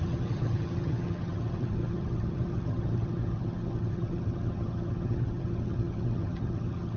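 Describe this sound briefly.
Ford Taurus V6 idling steadily, heard at the tailpipe while the exhaust smokes as the Seafoam treatment burns off after its soak.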